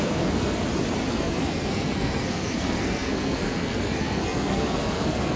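Steady rushing roar of a large waterfall, a continuous even wash of water noise with no breaks.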